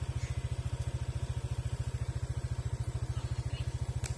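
Engine idling with a steady, rapid low putter, and a single sharp click about four seconds in.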